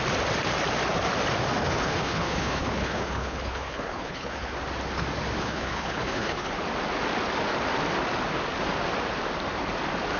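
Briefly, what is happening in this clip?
Sea waves washing onto a rocky shore.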